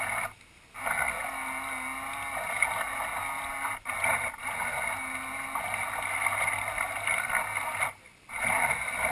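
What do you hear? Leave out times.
Twin-propeller radio-controlled model boat's drive motors and propellers whirring steadily as it runs across the water, heard from the boat's own deck. The motors cut out briefly a few times, stutter on and off.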